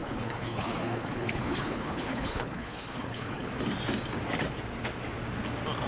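Keys on a key ring jangling and clinking now and then as a person walks, over a steady low hum.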